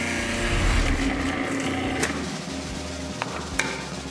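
Breville Sous Chef 16 Pro food processor running, its dicing blades cutting Roma tomatoes pushed down the feed chute. A steady motor hum, with a few sharp clicks in the second half.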